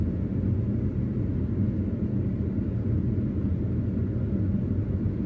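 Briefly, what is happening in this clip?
Car driving slowly on a sandy forest dirt track, heard from inside the cabin with the windows open: a steady low rumble of engine, tyres and air.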